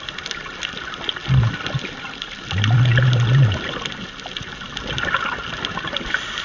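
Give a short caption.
Scuba breathing through a regulator, heard underwater: a hiss on each inhale.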